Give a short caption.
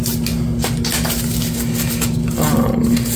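Paper envelopes and a booklet of scratch-off cards being leafed through by hand, giving a few light clicks and rustles over a steady low hum.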